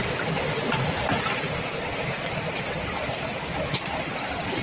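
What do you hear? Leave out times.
Water rushing steadily into a beaver-clogged culvert as the debris is cleared, with splashes and a few sharp knocks from a long-handled three-tine cultivator raking sticks out.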